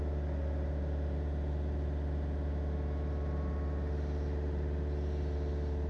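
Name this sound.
excavator engine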